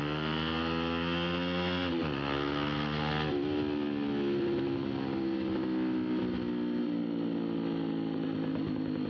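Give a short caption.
Bajaj Pulsar NS200's single-cylinder engine running through an aftermarket SC Project slip-on exhaust while riding in traffic.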